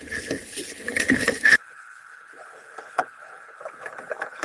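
Knocks and handling noise aboard a kayak over a low rumble. Just under two seconds in, the sound cuts abruptly to a quieter steady hiss with scattered sharp clicks and taps.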